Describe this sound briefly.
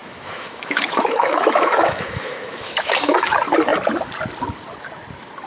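Canoe paddle strokes in the water.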